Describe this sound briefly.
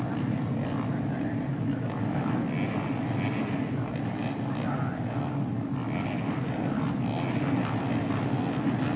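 Moto3 racing motorcycles' 250 cc single-cylinder four-stroke engines running, a steady dense drone.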